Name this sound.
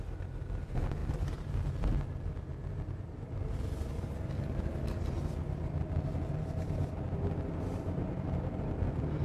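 car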